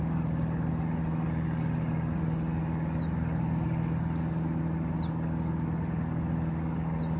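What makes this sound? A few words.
engine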